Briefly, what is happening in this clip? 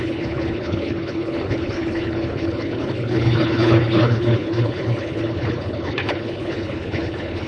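Homemade metal lathe running: the electric motor and spindle give a steady hum with a strong single tone.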